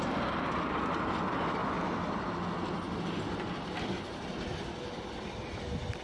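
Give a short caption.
KTM tramcar running slowly round a terminal turning loop, its wheels rolling on the rails with a few clicks.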